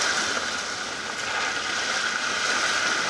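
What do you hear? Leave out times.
Ocean surf washing over rocky shoreline, a steady rushing that swells and eases gently.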